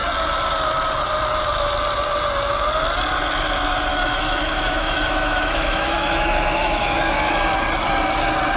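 Electric motor and gears of a 1/10-scale RC crawler whining steadily as it crawls along; the pitch sags slightly about two seconds in, then rises again.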